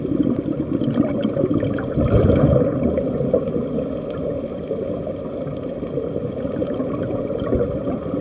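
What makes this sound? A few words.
underwater bubbles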